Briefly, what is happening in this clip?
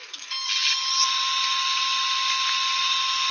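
Metal lathe running with a twist drill boring through the centre of a spinning metal disc held in the chuck.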